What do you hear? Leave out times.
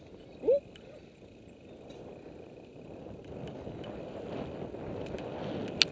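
Mountain bike rolling fast down a dirt forest trail, heard from a camera mounted on the bike.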